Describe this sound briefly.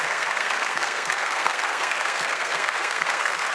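Concert audience applauding steadily and without a break.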